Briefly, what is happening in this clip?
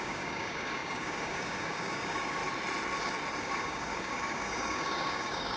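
Handheld gas torch burning with a steady hiss close by while it heats an old subframe cradle bushing to melt out its plastic. The tone shifts a little as the flame is moved around the bushing.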